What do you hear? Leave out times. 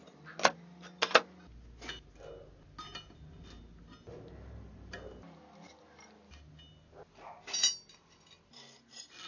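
Steel workpieces and tools being handled, with irregular metallic clinks and some scraping.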